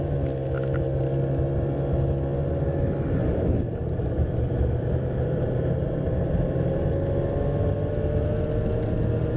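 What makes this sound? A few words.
snowmobile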